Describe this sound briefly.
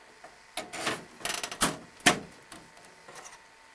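A RAM module being pressed into a motherboard memory slot: a cluster of plastic clicks and scraping.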